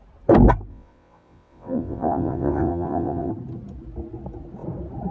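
Wooden band speargun firing underwater: one loud sharp crack about half a second in as the shaft is released at a sea bass. About a second later a rough rumbling noise starts and runs for about four seconds.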